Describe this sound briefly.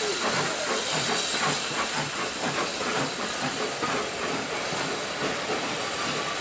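SE&CR tender steam locomotive pulling away with steam hissing.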